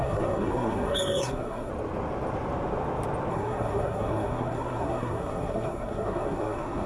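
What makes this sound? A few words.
truck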